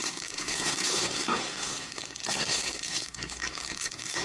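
Paper wrapping crinkling and tearing as it is unwrapped by hand from a long wrapped roll of parts, with a couple of sharper snaps, one about halfway through and one near the end.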